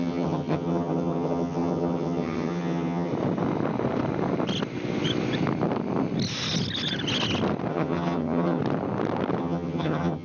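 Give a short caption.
A vehicle moving along a road: engine and road noise mixed with wind buffeting the microphone.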